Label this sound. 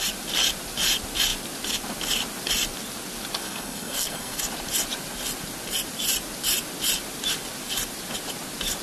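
wire brush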